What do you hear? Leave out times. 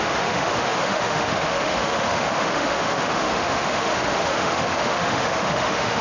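River whitewater rushing through and below a slatted gate and fence, a loud, even rush of water that never lets up.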